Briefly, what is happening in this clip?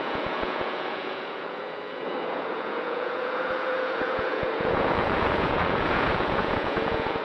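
MJX Bugs 3 quadcopter's brushless motors and propellers whining in flight, their pitch rising and falling with the throttle.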